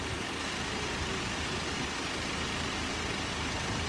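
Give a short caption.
A steady, even engine drone with a faint high whine over it.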